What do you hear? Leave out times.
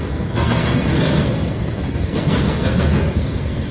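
Freight train of tank cars, covered hoppers and boxcars rolling past, wheels clicking over the rail joints in a steady clickety-clack over a constant low rumble.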